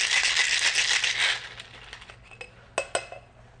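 Ice rattling hard inside a metal cocktail shaker being shaken fast, for about a second and a half before it stops. Two sharp knocks follow near the end.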